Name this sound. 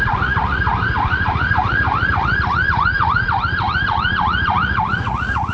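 ambulance siren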